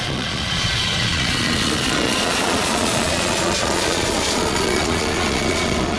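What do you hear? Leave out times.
Airbus A320's twin turbofan engines at takeoff thrust: a loud, steady jet roar with high whining tones that slide slowly downward as the airliner lifts off and climbs away.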